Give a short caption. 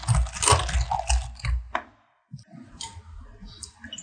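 Small battery-powered handheld electric whisk running in egg yolks and sugar, a steady motor hum with the wire whisk clicking and sloshing against the glass bowl.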